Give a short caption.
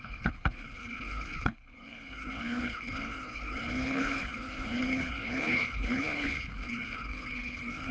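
Off-road motorcycle engine at speed, revving up and down as the throttle opens and closes.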